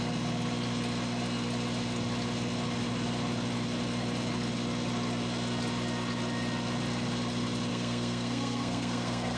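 Aquarium pump humming steadily, a low, unchanging drone.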